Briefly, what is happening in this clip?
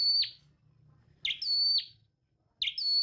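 Common tailorbird singing.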